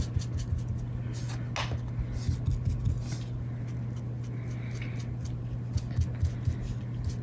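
Soft taps and rubbing of a foam ink-blending tool dabbed and brushed onto paper, in small clusters, with one sharper click about two seconds in. A steady low hum sits underneath.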